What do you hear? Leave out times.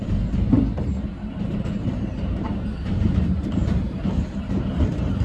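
Heavy military vehicle's engine running with a steady low rumble, with scattered metallic knocks and clatter.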